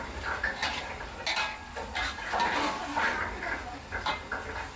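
Metal spatula scraping and clanking against a wok as noodles are tossed and stirred, in irregular knocks and scrapes.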